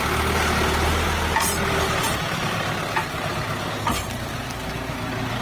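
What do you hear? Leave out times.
Tümosan 8085 tractor's turbocharged diesel engine running steadily as it drives through mud.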